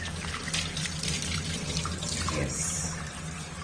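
Kitchen tap running steadily into a stainless steel sink, the stream splashing as fruit is rinsed under it by hand.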